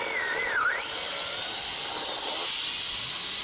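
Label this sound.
drill press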